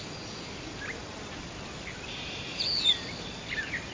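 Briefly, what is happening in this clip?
Small birds chirping, many short high notes and quick falling calls scattered irregularly throughout, over a steady outdoor background hiss.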